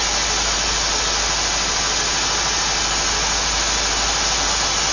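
Coolant vacuum-fill machine running, a steady even hiss as it holds the engine's cooling system under vacuum before the refill.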